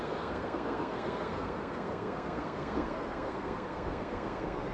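River current flowing over a shallow rocky riffle: a steady, even rushing of water.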